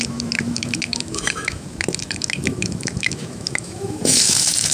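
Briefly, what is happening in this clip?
Hot oil crackling and popping in a large iron kadai.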